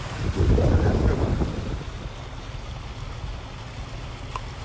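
Wind buffeting the microphone over the rush and slosh of floodwater around a car moving through a flooded street. It is loudest in the first two seconds, then settles to a steadier, quieter rush.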